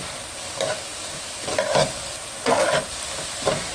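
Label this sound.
frying onions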